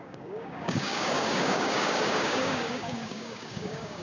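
Small waves washing on a sandy beach, the surf noise swelling for about two seconds and then easing, with wind on the microphone. A sharp click about a second in is the loudest sound.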